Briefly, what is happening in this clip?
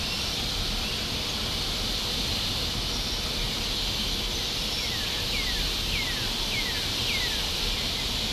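Forest ambience.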